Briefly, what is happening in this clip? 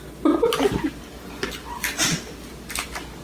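A toddler chewing and crunching on Pocky biscuit sticks: faint, scattered small crunches and mouth clicks at irregular intervals.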